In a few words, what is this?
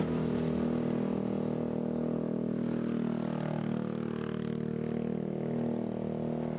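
vehicle engine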